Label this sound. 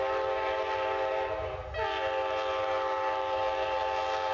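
train horn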